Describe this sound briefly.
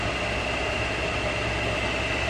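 TOS horizontal milling machine running with its table traversing lengthwise under power feed, just after the feed direction was reversed.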